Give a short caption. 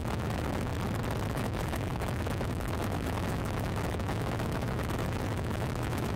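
Loud, steady helicopter noise heard from inside the cabin: the rotor and engine drone without a break, with a steady low hum.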